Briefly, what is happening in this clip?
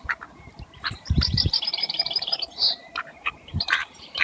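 Small birds chirping.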